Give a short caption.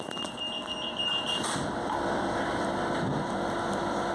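Electric commuter train.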